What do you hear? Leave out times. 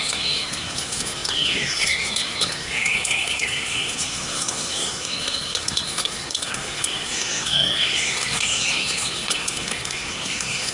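Birds chirping and singing throughout, with short gliding calls repeated over and over. Many small ticks and scratches run along with them, fitting flower chafer beetles' claws clicking on a plastic tray.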